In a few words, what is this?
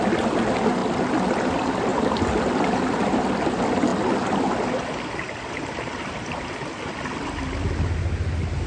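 creek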